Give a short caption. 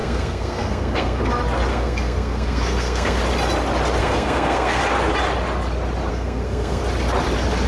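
Demolition excavators working a rubble pile: a steady diesel-engine rumble with scattered knocks and crunches of breaking debris.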